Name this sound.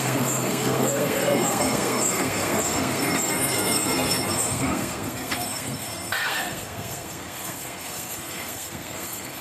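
printing press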